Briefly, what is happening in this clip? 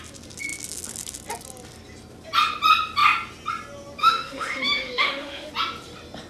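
Chihuahua puppies yipping and barking in play.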